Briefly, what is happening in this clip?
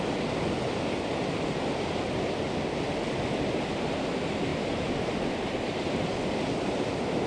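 Mountain stream rushing over boulders in white-water rapids, a steady, unbroken roar of water; the river is running high after continued rain.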